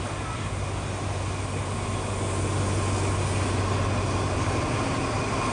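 A diesel-electric locomotive's engine running with a steady low hum, gradually growing louder as the express train draws into the station.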